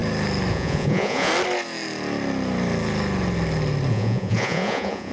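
Car engine rising sharply in revs twice, about half a second in and near the end. Each time the revs fall away slowly over about three seconds.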